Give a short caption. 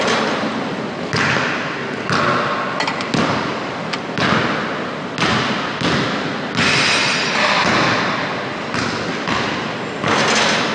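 A basketball bouncing on a hardwood gym floor.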